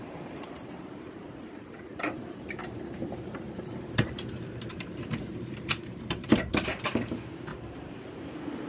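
A bunch of keys jangling, with a run of irregular sharp metallic clicks at a door, loudest in the middle, over a steady low background rush.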